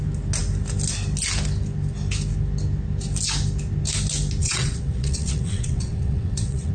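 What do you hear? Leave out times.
Garlic cloves being trimmed with a kitchen knife and peeled by hand.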